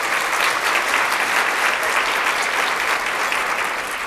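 Large audience applauding, the clapping tapering off near the end.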